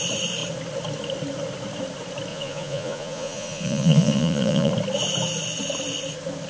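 Scuba diver breathing through a regulator underwater: a hissing inhale at the start and again about five seconds in, with a gurgle of exhaled bubbles rising between them, around three and a half to four and a half seconds in.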